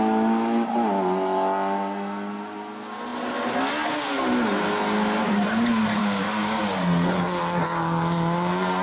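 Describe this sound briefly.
Racing Alfa Romeo hatchback's 1600 cc engine revving hard, its pitch climbing and falling again and again as it accelerates and lifts between slalom cones, with several short sharp drops in the revs.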